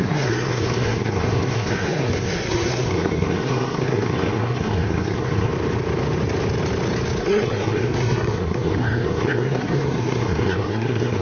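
Chance Rides miniature park train running along its track, heard from the car just behind the locomotive: a steady engine drone with running-gear noise at an even level.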